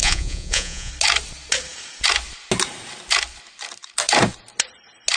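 A series of sharp mechanical clicks, a dozen or so, about half a second apart at first and then less evenly spaced, while a low ringing drone dies away.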